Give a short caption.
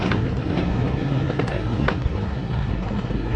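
Steady hiss and low hum with scattered sharp clicks and pops: the surface noise of an old 1940 newsreel soundtrack.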